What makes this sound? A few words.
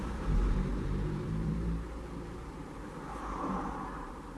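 vehicle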